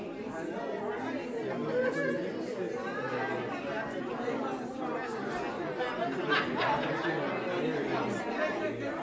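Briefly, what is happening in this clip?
Indistinct chatter of many people talking at once in a large room, voices overlapping without any single clear speaker.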